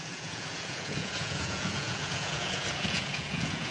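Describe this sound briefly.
OO gauge model train running along the track.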